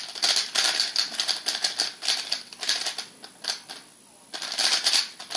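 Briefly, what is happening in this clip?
MoYu RS3 M 2020 3x3 speedcube being turned at speed during a timed solve: a fast, dense clatter of plastic clicks in runs with brief pauses.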